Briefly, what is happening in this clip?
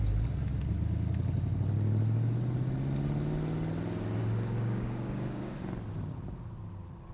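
Ford 390 FE V8 of a 1966 F250 pickup pulling under acceleration, its pitch climbing.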